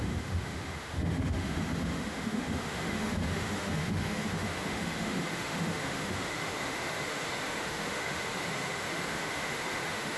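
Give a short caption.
Heavy rain falling steadily on a corrugated metal carport roof and the yard around it, an even hiss.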